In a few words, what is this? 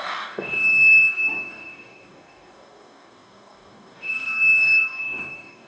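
tone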